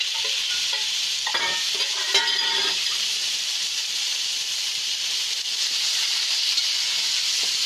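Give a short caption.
Mawa (khoya) frying in a hot kadhai with a steady sizzling hiss while a spatula stirs and scrapes it across the pan.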